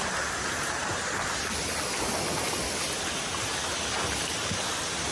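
Steady splashing and rushing of river water right at a phone's microphone as it is carried by a swimmer, with a sharp knock about three-quarters of the way through.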